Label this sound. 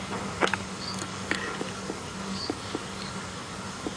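animal chirp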